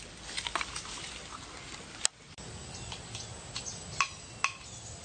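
Fresh chili peppers and their leafy stems rustling and crackling as hands pick through them in a metal pot. A sudden cut a little over one and a half seconds in gives way to outdoor background with a few sharp clicks.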